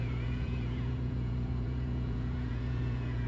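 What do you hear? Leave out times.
A boat engine hums steadily underneath.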